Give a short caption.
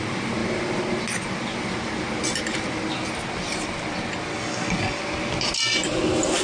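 Fork and spoon clinking and scraping against a plate while eating, in scattered sharp clinks.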